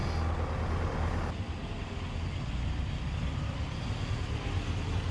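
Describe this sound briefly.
1991 Kawasaki Voyager's liquid-cooled inline-four engine running at low speed as the touring motorcycle rolls slowly in and comes to a stop. It gives a steady low engine note.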